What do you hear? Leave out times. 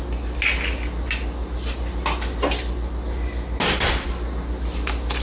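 Eggs tapped and cracked against the rim of a stainless steel stand-mixer bowl: a few sharp clicks and taps.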